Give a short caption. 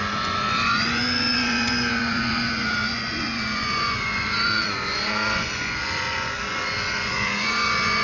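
Radio-controlled aerobatic airplane's motor and propeller whining overhead, the pitch rising and falling with the throttle.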